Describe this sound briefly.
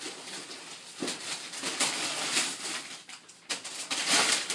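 Wrapping paper tearing and crinkling in irregular bursts as a large gift box is unwrapped by hand.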